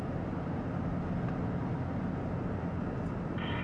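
Steady low rumble of road and engine noise heard inside a car's cabin while it drives at about 65 km/h.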